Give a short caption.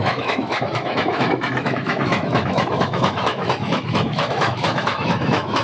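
Quarry stone-crushing machinery running steadily: a loud mechanical drone with a fast, even pulse.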